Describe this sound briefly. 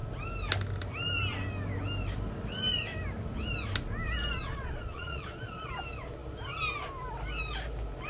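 Newborn kittens mewing over and over.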